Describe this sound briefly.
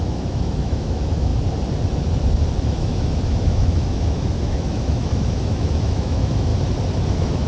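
Steady rush of river water pouring over a low dam's spillway, with a deep rumble underneath.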